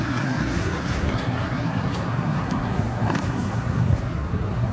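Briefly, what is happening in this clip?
Street traffic: a steady rumble of car engines and tyres on the road.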